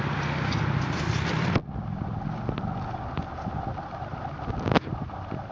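Wind rumbling on the microphone and handling noise from a handheld camera carried outdoors. The rumble cuts off abruptly about one and a half seconds in, leaving a quieter hiss with light clicks and two sharp knocks near the end.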